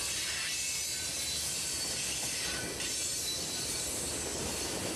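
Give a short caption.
A train rolling past, its wheels squealing on the rails with a steady rumble.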